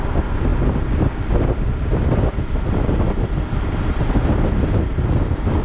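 Heavy wind buffeting the microphone over the steady rumble of a moving vehicle.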